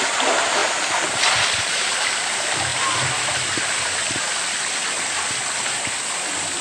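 Steady rush of flowing water in a polar bear pool, with a brief louder splash about one and a half seconds in.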